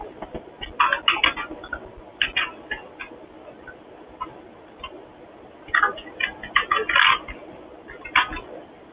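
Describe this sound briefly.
Computer keyboard typing in quick irregular bursts of faint clicks, with short pauses between the bursts.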